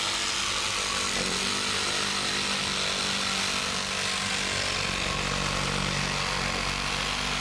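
Cordless reciprocating saw cutting through white PVC pipe, running steadily through the cut and stopping near the end as the pipe is severed.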